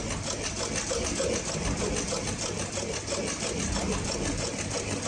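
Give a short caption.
CowBoy CB4500 heavy-duty compound-feed walking-foot industrial sewing machine stitching a green extrusion profile onto conveyor belting, its needle and feed clicking rhythmically.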